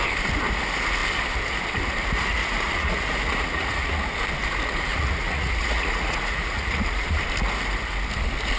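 Rushing whitewater of a river rapid around an inflatable raft, with low rumbling buffeting on the camera from wind and spray. A couple of short sharp knocks stand out, about three seconds in and again about seven seconds in.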